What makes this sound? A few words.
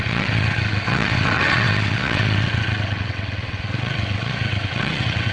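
motorcycle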